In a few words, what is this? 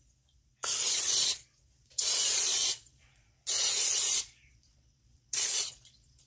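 aerosol spray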